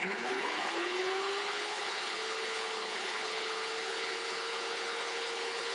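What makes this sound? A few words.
blender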